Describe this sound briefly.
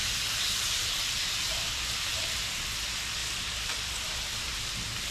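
Teriyaki sauce sizzling as it is poured onto diced vegetables on a hot griddle.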